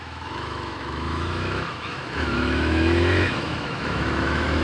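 Motorcycle engine accelerating while riding, its note dipping briefly twice, about two seconds and three and a half seconds in, then picking up again, louder each time.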